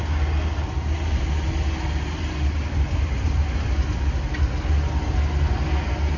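Car engine drone and road rumble heard from inside the cabin as the car drives uphill on a steep road: a steady, loud low rumble with no breaks.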